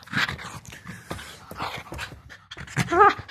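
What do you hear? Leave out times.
Pomeranian panting and snuffling hard right at the microphone during rough play.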